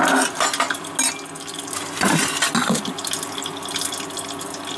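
Clinks and clatter of steel cookware, a pressure cooker of dal and its ladle being handled, in a few sharp knocks during the first half. Under them runs a steady hum with a faint hiss.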